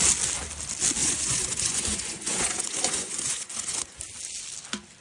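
Stars of a 200 mm brocade-crown shell with a red strobe pistil burning in the air: a dense crackling hiss that dies away about four seconds in.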